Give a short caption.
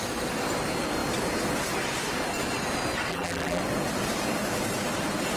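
Continuous loud machinery noise from an automatic hot-forming and hot-threading screw spike production line: dense metallic clatter and hiss under a steady mid-pitched whine.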